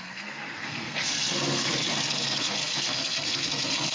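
Kitchen faucet opened, water starting to stream into a stainless steel sink about a second in and running steadily, with the 12-volt RV water pump humming underneath as it runs to supply the tap.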